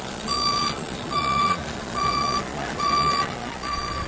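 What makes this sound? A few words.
reversing alarm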